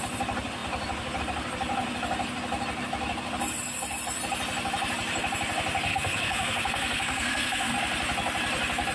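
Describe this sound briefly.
Homemade band sawmill running, its belt-driven engine chugging with a fast, even beat under the hiss of the band blade sawing a teak log.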